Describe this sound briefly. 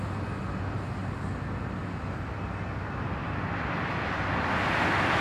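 Road traffic noise: a car passes close by.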